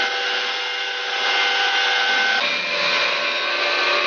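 Table saw running and cutting through a small piece of plywood, a steady whine with the noise of the blade in the wood. The whine drops a little in pitch about two and a half seconds in.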